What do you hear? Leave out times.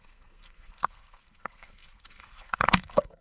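Water heard through a submerged action camera's waterproof housing: a muffled, uneven swishing and bubbling.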